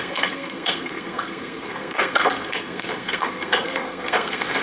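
Irregular light clicks and taps, about a dozen, from hands handling the metal parts of a reel mower cutting unit.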